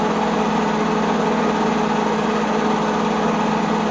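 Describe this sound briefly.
8 mm film projector running with a steady mechanical hum and whir, unchanging throughout.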